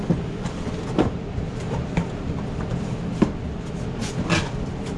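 Cardboard boxes of engine parts being handled: a few short knocks and clicks over a steady low machine hum.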